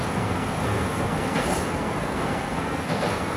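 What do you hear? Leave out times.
Diesel railcar running along the line, heard from inside, with a steady engine drone over rumbling wheel noise and a few faint, irregular clicks.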